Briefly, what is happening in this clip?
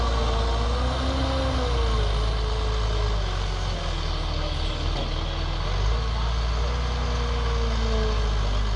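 Snow groomer's diesel engine running hard, its pitch rising and falling again and again as the machine pushes and shapes snow, over a steady low rumble.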